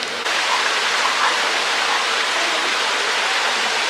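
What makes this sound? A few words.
stream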